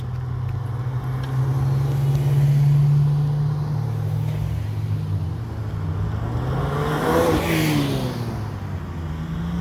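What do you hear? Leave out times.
A line of supercars, mostly Ferraris, driving past one after another, their engines revving and accelerating as each goes by. The engine note rises and falls with every car, with several distinct pass-bys where the pitch drops as a car goes past.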